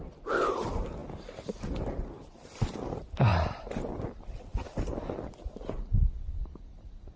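Snowshoe footsteps crunching through deep snow in uneven steps, with a couple of audible breaths; the steps thin out near the end.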